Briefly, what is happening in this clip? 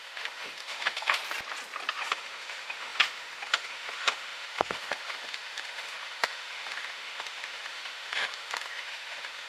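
Rain falling.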